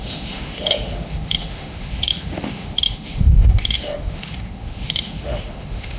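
Baitcasting fishing reel being wound in slowly during a lure retrieve, giving a faint short high tick about every three-quarters of a second. A dull thump about three and a half seconds in is the loudest sound.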